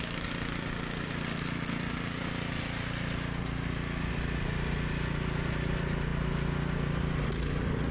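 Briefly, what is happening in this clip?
Gas snowblower engine running steadily as it throws snow, growing gradually louder.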